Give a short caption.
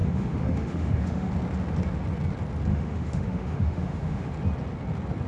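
Heavy rain beating steadily on a car's roof and windshield, heard from inside the cabin, over a low rumble of the car driving along a flooded road.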